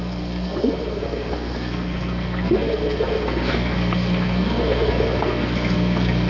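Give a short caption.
Water trickling and splashing steadily from a small aquarium filter into a 5-gallon tank, over a steady low hum.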